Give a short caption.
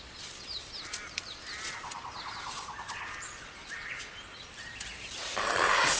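Night forest ambience: a quick series of short, high chirping calls.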